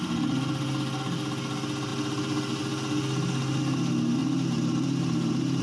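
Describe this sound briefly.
Langmuir Systems MR-1 CNC mill cutting an aluminum part with an end mill under flood coolant.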